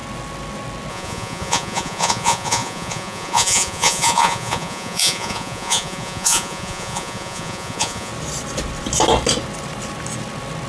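Thin tinplate from an aerosol can being cut with scissors and handled: scattered sharp metallic clicks and clinks. The loudest comes about halfway through, with a quick cluster of snips near the end.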